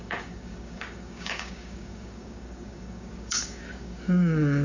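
A few light clicks and taps from handling sheets of paper planner stickers, the sharpest near the end, followed by a brief hummed voice.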